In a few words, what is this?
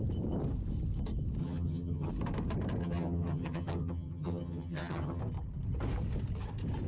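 wind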